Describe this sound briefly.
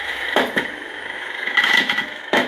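Handling noise from a rusty electric motor with a steel shaft and its cable being picked up, turned and set down on a concrete floor: scattered metallic clinks and knocks.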